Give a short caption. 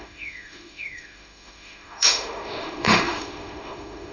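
Metal serving tongs clinking and tapping against a glass bowl and a plate in sharp, separate knocks.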